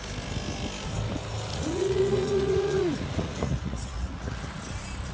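Car pulling away with a steady low rumble. About two seconds in, a long drawn-out shout, held on one pitch for about a second, rises over it and falls away.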